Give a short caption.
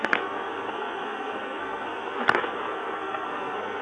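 Steady static hiss with a low hum, as from a police dashcam's audio channel, broken by scattered faint clicks and crackles.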